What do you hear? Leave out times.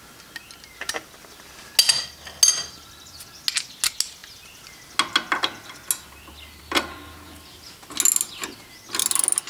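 Hand work on the nut and bolt of a lawn tractor's drive idler pulley gives scattered metallic clicks and short rattles at uneven intervals.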